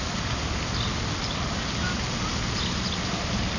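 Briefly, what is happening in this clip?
Steady outdoor rushing noise with a flickering low rumble, and a few faint, short high chirps now and then.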